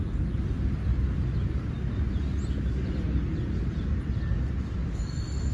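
Outdoor city-park ambience: a steady low rumble of background city noise, with a few faint bird chirps and a brief high whistle near the end.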